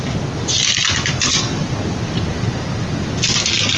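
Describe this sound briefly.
Small plastic bags of diamond-painting drills being picked up and set down.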